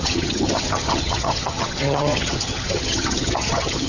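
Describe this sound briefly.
Water wheel turning, its water steadily pouring and trickling, with many small splashes and drips throughout.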